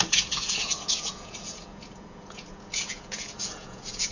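Rustling and small, irregular clicks of a card of IC chips and sockets being handled and picked through.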